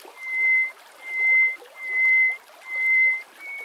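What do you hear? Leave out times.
Hoopoe lark singing.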